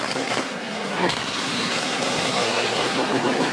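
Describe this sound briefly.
Race car engines running loud in the pit lane, revving so the pitch falls and rises several times, with brief drops in level between revs.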